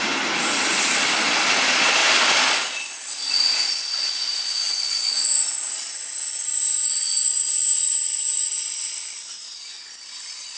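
Loud running noise of a diesel-hauled passenger train that drops away abruptly about two and a half seconds in. After that come steady high-pitched squeals of several overlapping tones from the coaches' steel wheels grinding on the rails round a tight curve.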